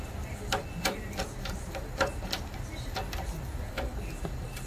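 Scattered light clicks and taps of a screwdriver working among the metal frame, screws and plastic gears of an impact printer's line feed motor assembly, coming irregularly several times a second, over a steady low hum.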